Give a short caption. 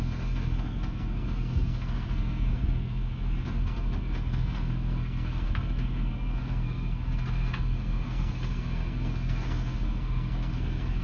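Sailing catamaran's inboard diesel engine running at a steady low drone while motor sailing, with the hiss of water along the hulls.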